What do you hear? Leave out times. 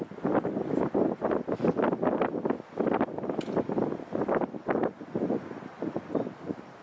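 Wind buffeting the microphone.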